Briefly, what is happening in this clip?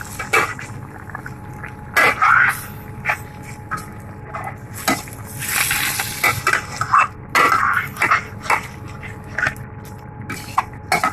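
Slotted spatula scraping and knocking against the pot while stirring a chicken curry, in irregular strokes with a few longer scrapes, over a faint steady hum.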